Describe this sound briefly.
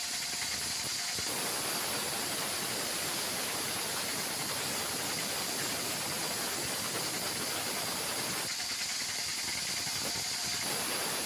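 Sawmill band saw running and sawing mahogany timber, a steady high whine over a loud rushing cutting noise.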